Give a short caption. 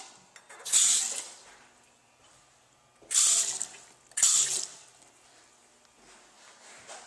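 Two-handle bathroom sink faucet turned on and straight off in four short spurts, water splashing into the basin.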